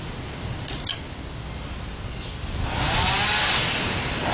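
Two light clicks about half a second in as small kit parts are handled, then a rushing noise from about two and a half seconds in that swells and fades twice over a low background hum.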